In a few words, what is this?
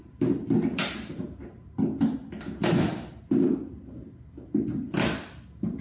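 hammer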